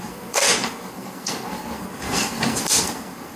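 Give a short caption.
A Labrador retriever's paws and claws tapping and scraping against a TV screen and its stand.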